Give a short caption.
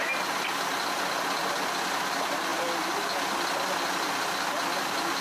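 Fire trucks idling steadily, with faint voices.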